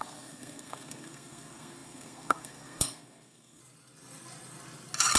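Steady sizzle of potatoes frying in oil in a covered pan. Over it come a click, a sharp knock about three seconds in, and a short, loud clatter near the end as cut onion and ginger go into a stainless steel mixer-grinder jar.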